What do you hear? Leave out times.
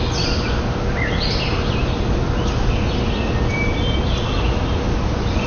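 Small birds chirping and calling in many short, separate notes over a steady low background noise with a faint steady hum.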